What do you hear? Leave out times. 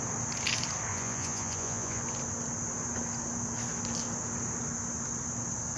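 A steady, high-pitched chorus of insects that drones on without a break, with a few faint clicks and taps now and then.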